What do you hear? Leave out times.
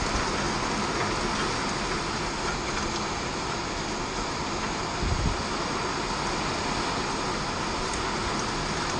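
Hail and heavy rain pounding on a steel shipping-container house, heard from inside: a dense, steady roar with a few low thumps now and then.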